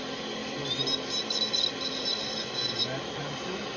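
Dental lab handpiece running a bur against a stone dental model, grinding away the stone, with a high steady tone from the motor over the grinding noise.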